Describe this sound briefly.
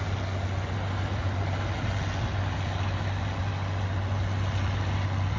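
Massey Ferguson 1100 tractor's six-cylinder diesel engine running steadily under load while pulling a trailed mower through tall grass.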